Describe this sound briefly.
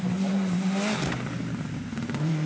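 Turbocharged four-cylinder rally cars, Mitsubishi Lancer Evolutions among them, driven flat out along a dirt stage. The engines rev up through the gears again and again, with the pitch dropping back at each shift and the sound easing between cars.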